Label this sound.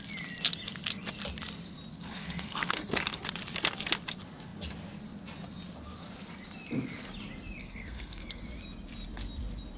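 straw and clay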